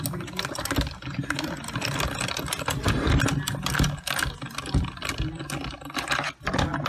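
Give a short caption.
Small die-cutting machine drawing a stacked plate, die and self-healing cutting mat through its rollers, with a rapid, irregular run of clicks and crackles over a low steady hum.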